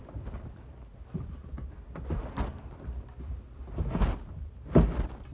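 Handling and movement noise: scattered soft knocks and rustling as the phone is held and shifted, with louder bumps and rustling near the end.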